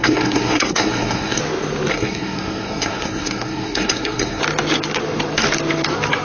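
Small plastic clicks and taps from handling an instrument cluster and its gauge overlay as it is pressed into place: two sharp clicks about a second in, then a run of quicker clicks from about four seconds, the loudest near the end.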